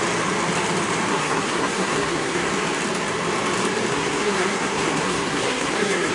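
TOMIX N-gauge model container train, hauled by a DD51 diesel locomotive model, running on the layout track: a steady whir of small wheels rolling on the rails.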